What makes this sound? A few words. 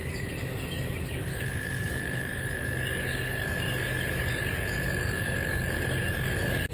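outdoor ambience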